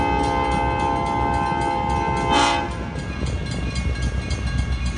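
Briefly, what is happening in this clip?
Diesel locomotive air horn sounding at a grade crossing.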